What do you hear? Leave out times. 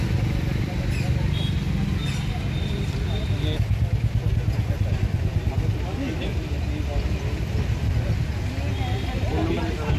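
Voices of people talking in the background over a steady low rumble.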